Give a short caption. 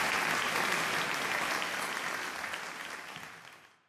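Audience applauding.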